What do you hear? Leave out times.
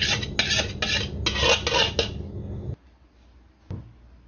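Metal spatula scraping and knocking against a wok as cooked soy-sauce chicken is scooped out.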